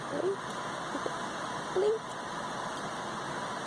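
A baby makes three short babbling sounds, each a brief rising vocal squeak, about half a second, a second and two seconds in. A steady hiss runs underneath them.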